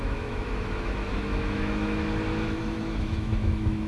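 Turbocharged 3.2-litre VR6 engine of a Volkswagen Golf Mk4 R32 accelerating on track, its note climbing slowly, heard from inside the cabin over a steady road and tyre rumble.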